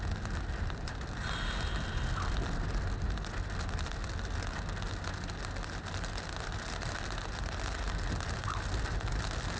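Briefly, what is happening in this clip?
Steady rain on a car's windshield while the car drives along a wet road, heard from inside the cabin.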